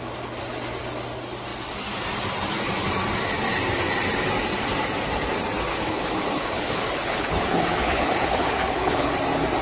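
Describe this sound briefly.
1934 Lionel tinplate electric work train running on three-rail track.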